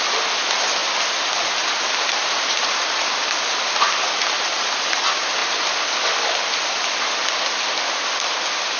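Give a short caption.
Light rain falling steadily: a soft, even hiss with many separate drop ticks scattered through it.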